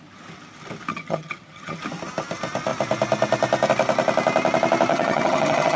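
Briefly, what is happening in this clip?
Modified toy Miele washing machine.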